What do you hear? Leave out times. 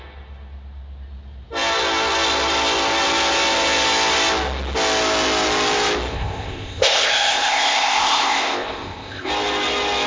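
A Norfolk Southern diesel freight locomotive's air horn blowing a series of chime blasts as the train approaches a grade crossing.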